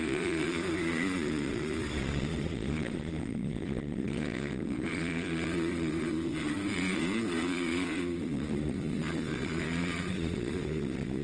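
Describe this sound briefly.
Pit bike's single-cylinder four-stroke engine revving hard, its pitch rising and dropping again and again as the rider works the throttle and gears while racing, heard close up from a camera on the bike.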